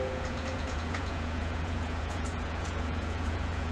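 Steady low electrical hum with hiss. A held tone fades out in the first second, and there are a few faint keyboard clicks.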